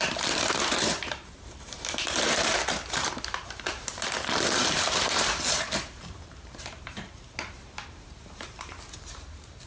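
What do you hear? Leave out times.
A domestic cat tearing and crumpling a newspaper.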